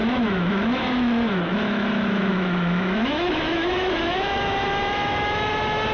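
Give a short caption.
Nitro engine of an RC monster truck (Kyosho Mad Force Kruiser) revving hard.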